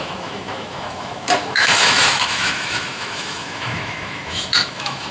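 Metal spoon clinking and scraping against glass while scooping ghee. Two faint sharp clicks come about one and a half seconds in, followed by a short scrape, and another click comes near the end.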